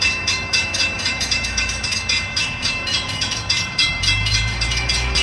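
Railroad grade-crossing warning bell ringing in rapid, evenly spaced strikes as the crossing activates for an approaching train. A low rumble builds from about four seconds in.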